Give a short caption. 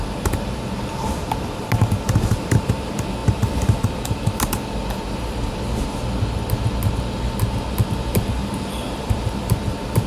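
Typing on a computer keyboard: soft, irregular key clicks in uneven bursts, with a faint steady hum underneath.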